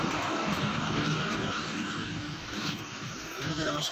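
Roadside traffic noise: vehicles going by on the road, a steady rush with low rumble.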